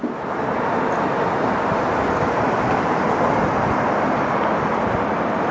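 Steady running noise of a moving city bus. It cuts in sharply just after the start and then holds even.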